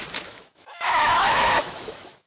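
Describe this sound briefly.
Harsh animal snarls and hisses from a cougar and a brown bear cub squaring off.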